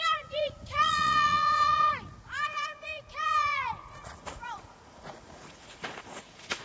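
A high-pitched voice giving several drawn-out wordless calls in the first half, one held steady for about a second, the others rising and falling. These are followed by short crunching footsteps in snow.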